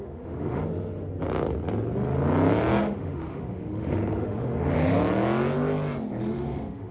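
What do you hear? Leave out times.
Car engine revving hard with its rear tyres spinning through a burnout/donut.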